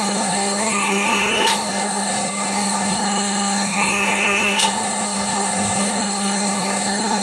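Hydraulic forging press working a hot steel billet: the pump motor hums steadily, and twice a higher whine rises for about a second as the dies squeeze, each ending in a sharp click.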